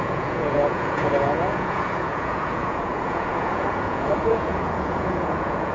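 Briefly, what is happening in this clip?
Outdoor traffic ambience.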